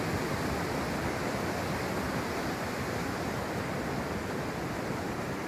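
Steady rushing of a fast mountain river, an even roar of water with no break.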